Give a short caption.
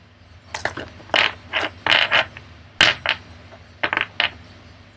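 A deck of tarot cards being shuffled by hand: about a dozen short, sharp card snaps and slaps at an irregular pace.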